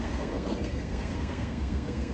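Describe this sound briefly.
Freight train rolling past at speed: a steady low rumble with the clickety-clack of steel wheels on the rails as a string of autorack cars goes by, swelling and easing slightly as the cars pass.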